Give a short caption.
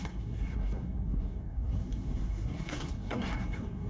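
Household clutter being picked up off a wooden floor and put away: scattered knocks and clicks of objects being handled.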